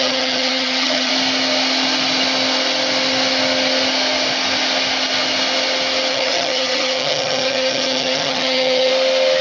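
CNC router spindle running with a steady whine while its bit carves wood, with a continuous hiss of cutting. It gets slightly louder near the end.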